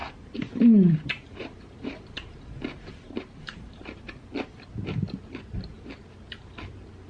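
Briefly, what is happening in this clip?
Close-up crunchy biting and chewing of raw green baby mango slices: a run of sharp, irregular crunches.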